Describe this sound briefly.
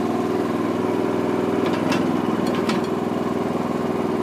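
Small gasoline engine of a towable backhoe trencher running steadily at a constant speed, powering the hydraulic pump as the boom and bucket move. A few faint clicks sound over it.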